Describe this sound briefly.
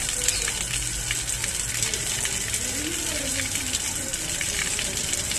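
Water jetting from an open metal tap and splashing onto a stone floor: a steady hissing spray.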